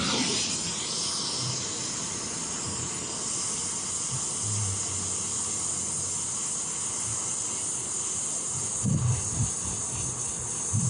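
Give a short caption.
Oxy-acetylene torch flame hissing steadily as it heats a copper joint of an evaporator coil to unbraze it.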